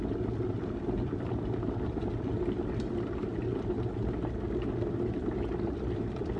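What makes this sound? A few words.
electric kettle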